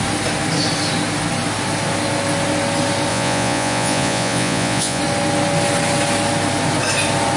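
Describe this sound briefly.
Metal spoons and forks clinking and scraping against ceramic plates and bowls during a meal, in short irregular taps. A steady mechanical hum with several held tones runs underneath.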